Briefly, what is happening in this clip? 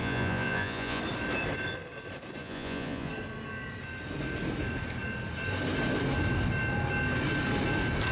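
BNSF freight locomotive's air horn sounding in several blasts.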